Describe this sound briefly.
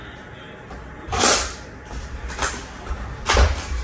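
Small cardboard product box being slit open with a knife and handled: scattered clicks, scrapes and taps of the packaging.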